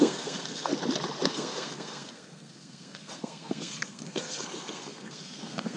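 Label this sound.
fish splashing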